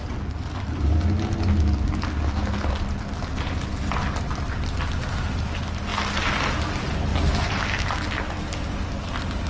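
Pickup truck engine idling steadily with a low hum, a little louder about half a second in. A stretch of rustling noise comes about five and a half to seven and a half seconds in.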